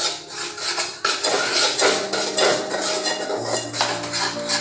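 A metal spoon stirring dry flour and cocoa powder in a metal mixing bowl, scraping and clinking against the bowl in repeated strokes.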